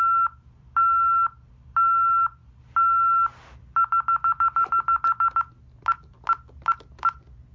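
Honeywell 6160V alarm keypad sounding its exit-delay warning: steady beeps about once a second, then a fast run of about a dozen short beeps, then four separate short key-press beeps as a code is entered and the system is disarmed.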